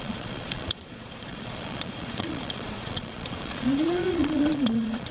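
Log fire burning in a steel campfire ring, a steady hiss with scattered sharp pops and crackles. A short hummed voice sound comes about four seconds in.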